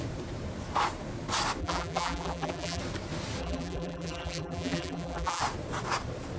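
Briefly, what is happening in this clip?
Paintbrush stroking and dabbing paint onto a stretched canvas: about a dozen short, scratchy strokes at uneven intervals, with pauses between them.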